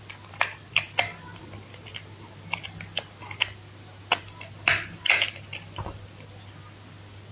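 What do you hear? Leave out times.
Irregular plastic clicks and rattles of a POREE PS195 rotary electric shaver being handled while its three-blade shaving head is worked off the body.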